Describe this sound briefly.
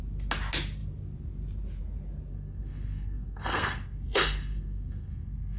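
Plastic makruk (Thai chess) pieces being picked up and set down on a board.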